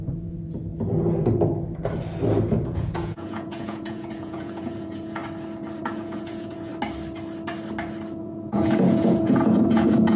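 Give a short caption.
Paintbrush rubbing and scraping against the inside of a cardboard box in quick repeated strokes as paint is brushed on.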